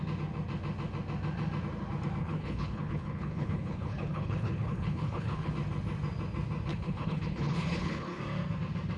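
Motorcycle engine of a tricycle (motorcycle with sidecar) running steadily with an even, rapid putter.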